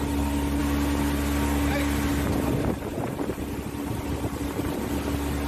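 Tour boat's motor running with a steady low hum, heard from on board. A little before halfway the hum drops and weakens for a couple of seconds, then picks up again near the end.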